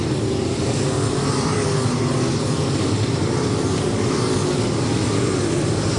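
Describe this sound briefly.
A field of USRA limited modified dirt-track race cars with V8 engines running around the track, their engines blending into one loud, steady drone.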